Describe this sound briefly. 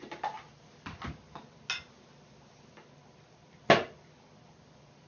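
Tableware being handled while rice is served from a tub.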